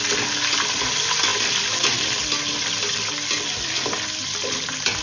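Green chillies and whole spices sizzling in hot ghee and oil in an aluminium pot, stirred with a slotted metal spoon that clicks and scrapes against the pot.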